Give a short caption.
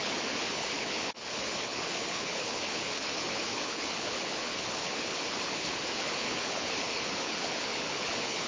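Heavy rain pouring steadily onto wet concrete and puddles, a dense even hiss.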